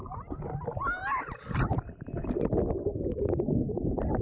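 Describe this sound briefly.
Water sloshing and gurgling close to the microphone.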